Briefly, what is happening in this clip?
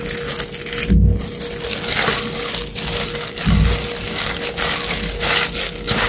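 Thin plastic disposable glove crinkling and rustling continuously as a gloved hand mixes noodles with sauce in a small aluminium pot. A few low thumps come through, and a faint steady hum runs underneath.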